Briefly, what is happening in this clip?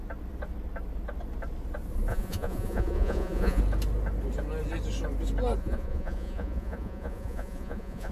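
Heard from inside the truck cab: the diesel engine runs at low speed while the truck manoeuvres slowly into a car park.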